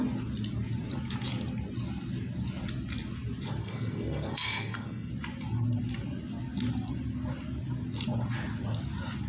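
Spaghetti being slurped and chewed, with wet mouth sounds, a steady low hum underneath and a sharp click about four and a half seconds in.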